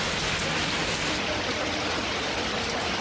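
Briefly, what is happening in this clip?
Heavy rain falling steadily, a dense even patter on wet ground and puddles.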